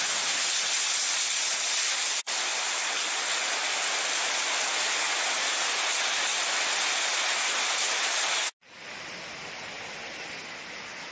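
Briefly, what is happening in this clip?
Heavy rain pouring down on trees, a loud, steady hiss broken by brief dropouts where the clips are joined.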